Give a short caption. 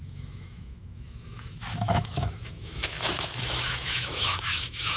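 Rubbing and rustling handling noise on a handheld phone's microphone.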